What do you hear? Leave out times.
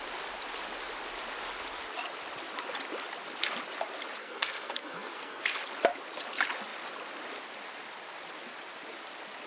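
Shallow river running over a stony bed, a steady rushing flow.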